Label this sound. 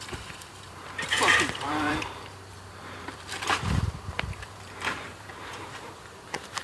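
voice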